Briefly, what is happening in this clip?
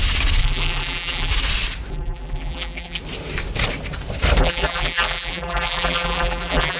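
Soft paper from a large roll handled close to the microphone.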